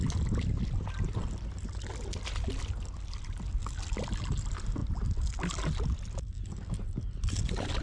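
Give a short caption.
Water sloshing against an inflatable boat's side with wind buffeting the microphone, over scattered clicks and knocks of a spinning reel and rod being handled as a barracuda is reeled to the boat.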